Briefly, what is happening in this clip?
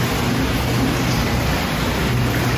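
Aquarium tank's aeration and water circulation running: a steady hiss of water and bubbles with a low hum underneath.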